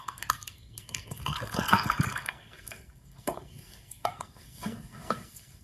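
Yakult fermented milk drink poured from its small plastic bottle into a glass of ice cubes, trickling and splashing over the ice for about two and a half seconds. A few light clicks and taps follow as the plastic bottles are handled.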